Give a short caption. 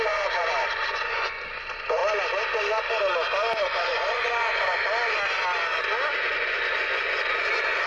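Voices coming through a DX 33HML mobile radio's speaker, thin and tinny with no bass and a constant hiss of static. They are not intelligible.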